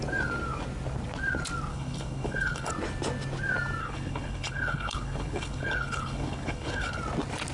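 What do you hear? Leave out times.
A person slurping rice noodles and chewing a papaya salad, with several loud sucking slurps and small wet mouth clicks.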